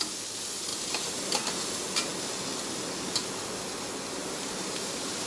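Sliced onions and green chillies sizzling steadily in hot oil in an aluminium pressure cooker, with a few light clicks of a metal slotted spoon against the pot as they are stirred.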